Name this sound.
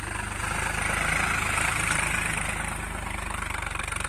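tractor engine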